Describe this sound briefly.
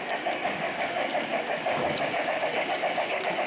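Sound-equipped model steam locomotive.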